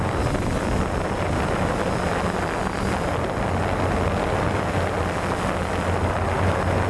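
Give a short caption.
DJI Phantom quadcopter's propellers and motors humming steadily, heard from the camera riding on the drone, over a rush of air.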